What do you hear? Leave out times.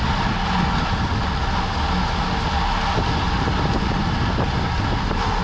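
Steady rush of wind on the microphone with tyre and road noise from a road bike ridden at about 50 km/h on asphalt.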